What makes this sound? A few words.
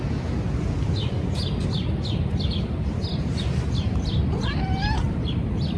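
cat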